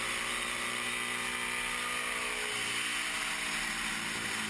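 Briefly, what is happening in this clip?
1972 Honda CB350's parallel-twin engine running hard at racing speed, under heavy wind rush on a helmet-mounted microphone.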